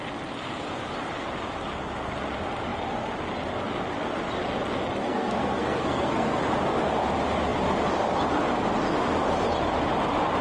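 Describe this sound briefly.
Steady outdoor traffic noise heard from a moving bicycle.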